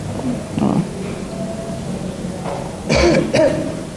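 A man clearing his throat twice in quick succession into a handheld microphone near the end, with a fainter throat sound about a second in.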